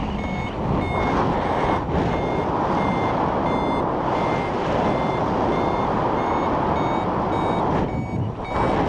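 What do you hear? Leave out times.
A paragliding variometer beeping in runs of short, evenly spaced high beeps, which signals that the glider is climbing in lift.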